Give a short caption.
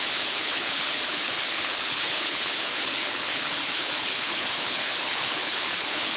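Waterfall pouring over rock into a plunge pool: a steady, loud rush of falling water that never lets up.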